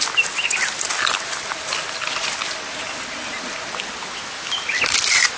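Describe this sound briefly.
Vervet monkeys foraging on dry ground: scattered rustling and crunching in dry leaves and litter.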